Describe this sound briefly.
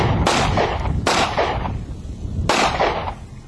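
Four handgun shots.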